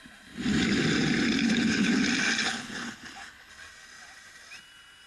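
Loose gravel and dirt crunching and scraping for about two seconds under a radio-controlled Liebherr L576 wheel loader as its bucket works the ground and it drives off.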